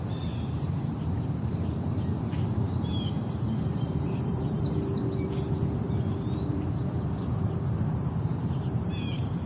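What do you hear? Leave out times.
City park ambience: a steady high-pitched insect chorus, with scattered short bird chirps over a low steady rumble.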